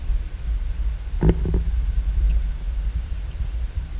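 Low, steady rumble of wind buffeting a handheld camera's microphone, with a short voice sound about one and a half seconds in.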